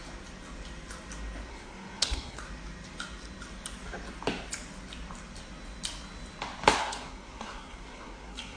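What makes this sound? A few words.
eating utensils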